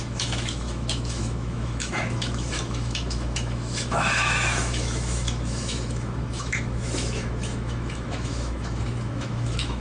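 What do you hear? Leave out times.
Sounds of several people eating a meal: spoons and chopsticks clicking against stone pots and dishes in scattered, irregular taps, over a steady low hum.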